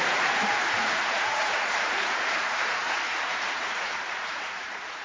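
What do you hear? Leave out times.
Lecture audience applauding as the talk ends.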